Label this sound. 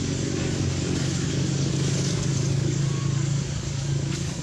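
vehicle engine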